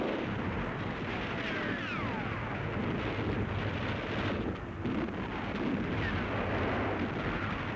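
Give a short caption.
A dense, continuous din of gunfire and explosions, with a few sharper cracks standing out.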